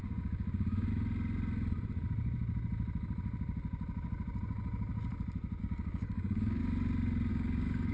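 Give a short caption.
Motorcycle engine running steadily under way on a loose gravel track, heard from on board, its pitch rising and falling a few times as the throttle changes.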